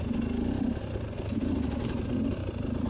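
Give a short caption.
Husqvarna enduro motorcycle engine running as it is ridden, revving up and down again and again as the throttle is opened and closed.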